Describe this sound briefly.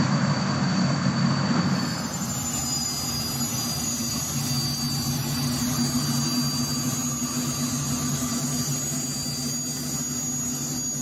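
Engines of a twin-turboprop military transport plane running just after being started following ten years out of use: a steady roar with a constant high turbine whine.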